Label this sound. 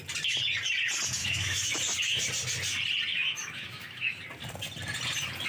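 budgerigar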